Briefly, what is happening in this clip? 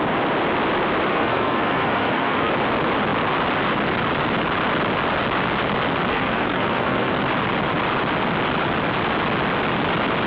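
Steady rush of wind across the camera microphone from the airflow of a tandem paraglider in flight.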